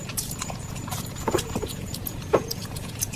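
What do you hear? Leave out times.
Close-miked wet chewing and lip-smacking from a person eating saucy fried rice and curried chicken by hand: a steady run of irregular sticky clicks and squelches, a few of them sharper.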